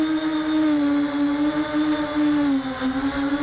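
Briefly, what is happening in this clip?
ZMR hexacopter's brushless motors and propellers buzzing steadily in flight, heard loud and close from the onboard camera.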